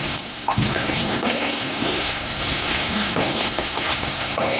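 Oil sizzling in a metal kadhai as a tadka of whole spices (coriander seeds, fennel, cumin) fries with onion and chilli. A spatula scrapes and clinks against the pan several times while stirring, most strongly about one and a half seconds in.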